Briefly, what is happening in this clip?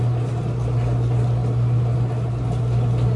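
Water running from a kitchen tap into a stainless steel sink while a trout is cleaned: a steady low hum under a rushing hiss.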